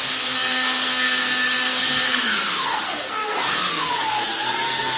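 Power drill-driver running as it drives a long screw through a window's nail flange into the stud, a steady motor whine. About two and a half seconds in the pitch sags as the screw bites, picks up briefly, then holds lower under the load.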